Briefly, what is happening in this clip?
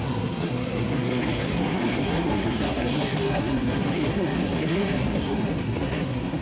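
Empty coal hopper cars of a freight train rolling past close by: a steady rumble of steel wheels on the rail, with a rapid run of clicks as the wheels pass over rail joints.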